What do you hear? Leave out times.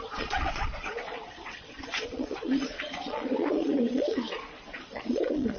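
A flock of Saharanpuri (Indian high-flyer) pigeons cooing in a loft, several birds calling over one another in repeated low coos.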